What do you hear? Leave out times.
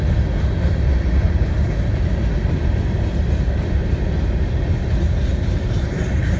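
Freight train's hopper cars rolling across a low railroad trestle.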